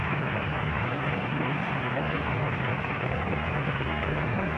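Cessna 152's four-cylinder Lycoming engine and propeller droning steadily at cruise, heard inside the cabin with the rush of air over the airframe.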